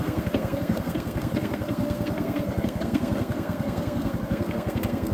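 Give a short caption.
Engine of a ride-on backyard railroad locomotive running steadily as the train travels along the track, with scattered clicks over it.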